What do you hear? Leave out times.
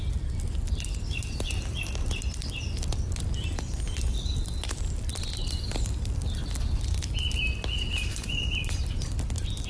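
Songbirds chirping.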